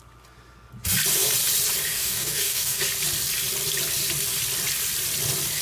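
Faucet turned on about half a second in, its water then running steadily into a stainless steel sink and over soapy hands as the lather is rinsed off.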